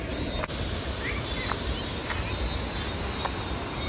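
Outdoor summer ambience of insects buzzing steadily, with a few short, thin bird chirps scattered through it and a low rumble underneath.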